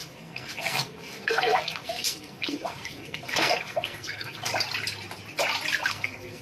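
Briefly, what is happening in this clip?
An otter splashing and paddling in shallow water: irregular splashes and sloshes, one after another.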